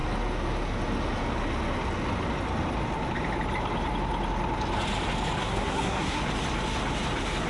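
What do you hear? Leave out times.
Massey Ferguson 86 combine harvester running steadily, its engine and threshing gear making a dense, even drone.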